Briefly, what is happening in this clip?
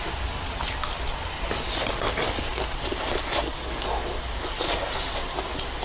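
A person chewing a mouthful of grilled sausage: a run of short, irregular wet clicks and smacks from the mouth, over a steady low hum.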